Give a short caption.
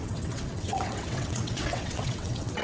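Groundwater dripping from old pipes under a railway bridge into a river: irregular single plops and splashes, about a dozen, over a steady wash of moving water.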